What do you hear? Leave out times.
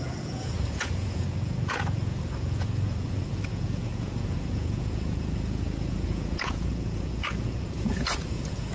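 A series of sharp clicks.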